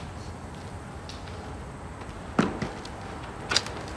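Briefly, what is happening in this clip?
Slow, unhurried footsteps on a gritty, debris-covered floor.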